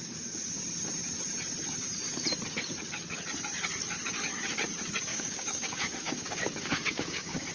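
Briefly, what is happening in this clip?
Dogs panting and scuffling as they wrestle in rough play, with scattered small knocks and rustles.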